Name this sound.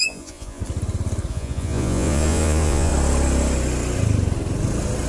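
scooter engine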